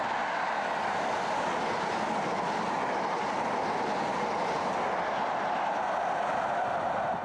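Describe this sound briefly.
CrossCountry Class 43 HST, power cars 43304 and 43366, running through a station at speed.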